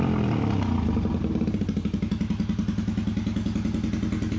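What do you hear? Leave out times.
Honda Magna 250's V-twin engine running through slash-cut exhaust pipes.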